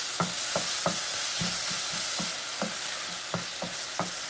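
Berbere and onion sauce sizzling in a nonstick saucepan as a wooden spoon stirs it, the spoon knocking and scraping against the pan about two to three times a second. The sizzle drops suddenly near the end.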